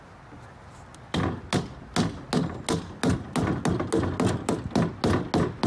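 Mallet tapping an aluminum window frame down onto a double-pane glass unit: about fifteen sharp knocks, roughly three a second, starting about a second in. The taps are working the frame over the rubber gasket on the new glass.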